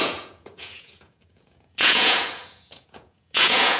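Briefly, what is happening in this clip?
Pneumatic air stapler firing staples into wooden boards, about eight sharp shots at uneven intervals.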